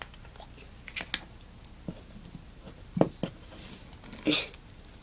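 Light clicks and taps of small objects being handled at a fly-tying bench, about eight in all, with the loudest click near the end.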